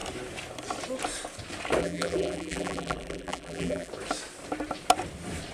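Indistinct conversation, no words clear enough to make out, with scattered light clicks and knocks; one sharp click stands out about five seconds in.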